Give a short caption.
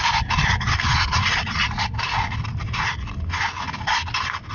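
Sandpaper being twisted by hand inside the bore of an Isuzu NHR's brake wheel cylinder: quick, continuous rubbing and scraping strokes.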